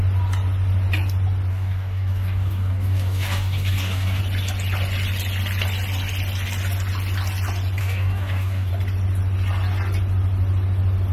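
Water sloshing and bubbling in a koi spawning pond, swelling for a few seconds about three seconds in and again briefly near the end, over a steady low hum.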